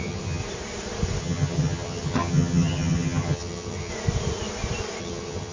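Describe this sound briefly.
A colony of honeybees in an opened wooden Langstroth hive humming steadily.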